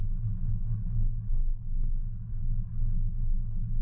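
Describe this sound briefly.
Car driving slowly along a town street.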